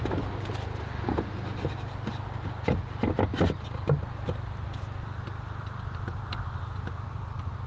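Wooden divider panels of a chicken coop's nesting box knocking and clattering as they are handled and slotted into place: a quick cluster of sharp knocks about two and a half to three and a half seconds in, with a few lighter taps around them. A steady low hum runs underneath.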